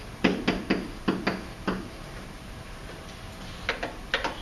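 A pen tapping and clicking against an interactive whiteboard's surface while numbers are written: a quick run of about seven light taps, then a pause and a few more taps near the end.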